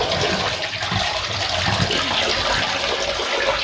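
Water running in a steady, continuous gush.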